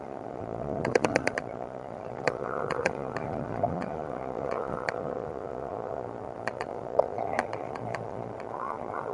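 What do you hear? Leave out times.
A spinning fishing reel clicking in short runs of quick clicks, several times over, while a hooked bullseye snakehead is being played, with a low steady background.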